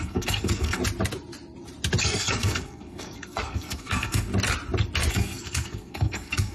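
A puppy scrabbling at an open fridge freezer drawer: quick, irregular clicks and taps of claws and paws on the plastic drawer and tile floor, coming in flurries with a brief pause about one and a half seconds in.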